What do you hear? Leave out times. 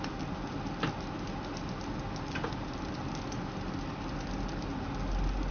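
Sfenj dough fritter deep-frying in hot oil in a frying pan.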